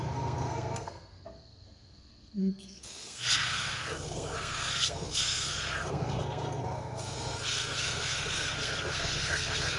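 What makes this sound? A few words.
airbrush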